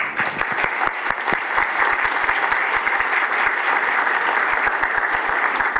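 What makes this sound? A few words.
audience applause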